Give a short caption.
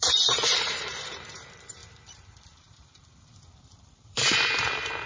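Two putted golf discs hitting the metal chains of a disc golf basket.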